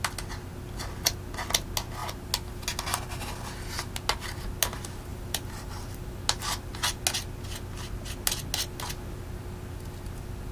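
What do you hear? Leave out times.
A thin metal tool scraping and chipping pressed powder makeup out of a plastic compact.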